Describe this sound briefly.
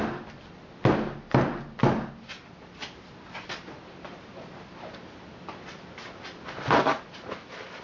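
Wooden loaf soap mold, filled with soap batter, knocked down again and again on a tabletop.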